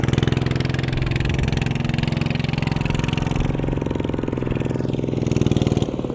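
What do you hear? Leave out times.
Kubota RT140 single-cylinder diesel engine on a walking tractor running hard under load.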